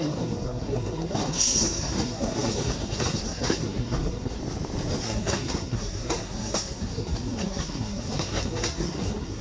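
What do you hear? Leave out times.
Mumbai suburban electric local train running along the track, heard from its open doorway: a steady rumble of wheels on rail with frequent rapid clicks over the rail joints and a thin high wheel squeal that comes and goes.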